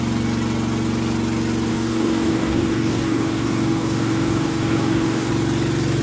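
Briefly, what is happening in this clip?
A small portable water-pump engine, run on LPG from a gas cylinder, running steadily. Its speed dips and recovers slightly a few times.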